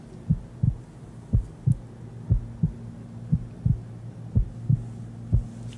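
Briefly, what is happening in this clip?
A Chihuahua's heartbeat heard through a stethoscope.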